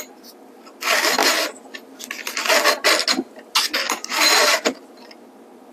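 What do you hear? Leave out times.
Stihl 2-in-1 chainsaw sharpener, its round and flat files pushed across a chain cutter and depth gauge.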